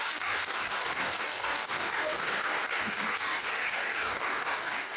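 Audience applauding at the end of a talk: dense, steady clapping that begins suddenly.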